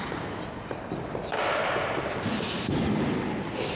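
Children moving about on a sports-hall floor: soft footsteps and scuffs, with one sharp knock about three seconds in.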